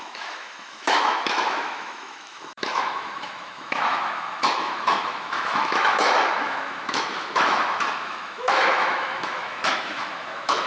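Tennis balls struck by rackets and bouncing on a hard court, each hit echoing around a large indoor tennis hall. The loudest strikes come about a second in, about six seconds in and near nine seconds in, with fainter hits in between.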